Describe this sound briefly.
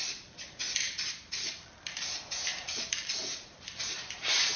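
Rust-Oleum aerosol spray paint can hissing in many short, on-and-off bursts as paint is sprayed.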